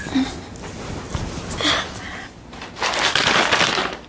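Paper bag crinkling and rustling loudly in the last second, after a stretch of faint, scattered small sounds.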